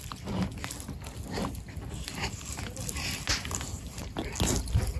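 Fillet knife cutting into a whitefish behind the head, with soft crunching and crackling as the blade works through scales and bone. There is one sharp click about three and a half seconds in.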